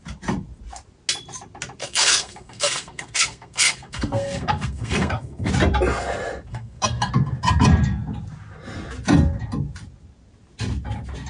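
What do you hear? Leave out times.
A mini tubing cutter turned around copper pipe, making an intermittent scraping with small clicks and knocks of metal on metal as the pipe and fittings are handled.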